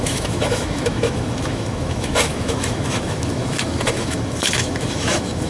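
Small plastic clicks and scrapes as a screwdriver pries at the wiring connector plug on a Mk4 Volkswagen Golf's oil pressure switch, with one louder sharp click about two-thirds of the way through as the plug's clip lets go.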